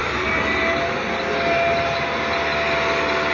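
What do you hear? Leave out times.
Diesel tractor pulling a water tanker, its engine running steadily as it drives slowly over loose gravel toward the listener.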